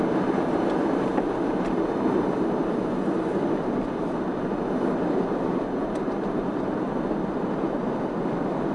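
Steady engine and tyre noise heard inside a car's cabin while driving on wet asphalt, with a single sharp click about a second in.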